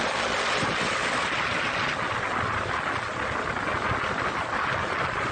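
Steady rush of wind over the camera microphone on a motorcycle travelling at road speed, with the bike's running noise buried under it. The hiss eases a little about one and a half seconds in.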